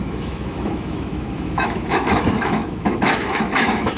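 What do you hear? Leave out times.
Hydraulic excavator's diesel engine running steadily while its log grapple handles rubberwood logs.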